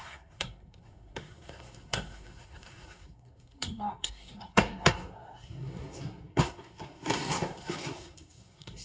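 A spoon stirring and scraping in a stainless steel saucepan, knocking sharply against the pot several times, as flour is beaten into hot butter and water for choux pastry dough.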